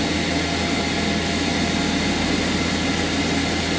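CNC milling machine spindle at 5000 RPM with an end mill taking a slow finishing pass around a pocket at 500 mm per minute, under spraying coolant. The cutting sound is steady and unchanging throughout.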